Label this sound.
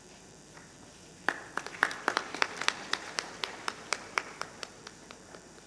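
clapping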